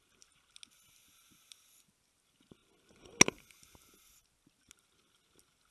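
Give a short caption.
Speargun fired underwater.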